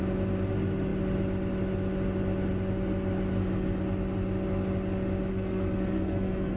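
John Deere tractor engine running with a steady hum, heard inside the cab, while the tractor's hydraulics fold a land roller's wing up.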